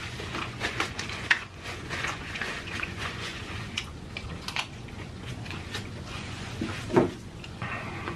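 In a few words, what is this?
chewing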